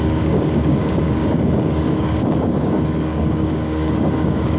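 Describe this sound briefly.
A motorboat's engine running steadily at an even speed, with a constant low hum.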